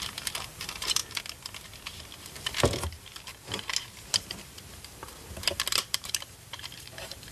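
Hard plastic Hess toy airplane being turned over and handled, giving a run of small plastic clicks and taps, with a louder knock about two and a half seconds in.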